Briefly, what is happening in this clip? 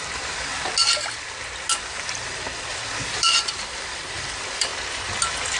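Peppers sizzling and steaming in a cast-iron Dutch oven over charcoal as meat broth is poured in. The sizzle is broken by repeated sharp clinks of a metal spoon scraping against the pots.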